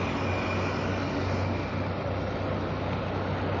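Steady road traffic noise on a busy highway: vehicles running past, with a low, steady engine hum underneath.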